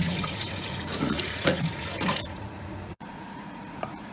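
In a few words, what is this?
tap water, knife chopping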